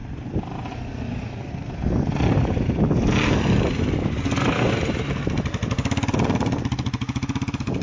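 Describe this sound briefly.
Supercharged Honda XBR500 single-cylinder motorcycle riding by on test.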